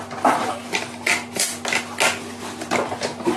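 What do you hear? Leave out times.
Hard plastic parts of a toy barn set clicking and knocking as they are handled and fitted together by hand: irregular sharp clicks.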